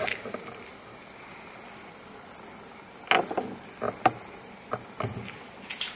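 Crickets chirping in a steady, very high, rapidly pulsing trill, with a few faint clicks about halfway through.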